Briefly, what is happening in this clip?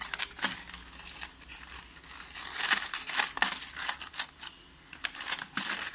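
Paper rustling and crinkling in irregular bursts as it is folded and handled by hand.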